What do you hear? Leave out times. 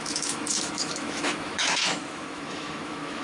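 Diagonal cutters nipping the copper windings of a ceiling-fan stator: scattered sharp clicks and metal clinks, one ringing briefly.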